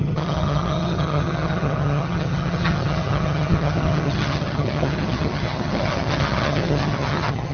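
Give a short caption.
John Deere combine harvester running while harvesting corn: a steady engine and machinery drone with a low hum.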